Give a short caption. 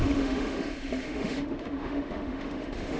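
Mountain bike, a Specialized Epic S-Works, ridden along a trail: tyres rolling and the bike rattling, with short knocks and clicks over bumps and a steady hum throughout.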